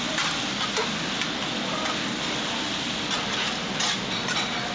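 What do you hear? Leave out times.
Smoked brisket for a cheesesteak sizzling steadily as it cooks, with scattered sharp clicks of metal utensils.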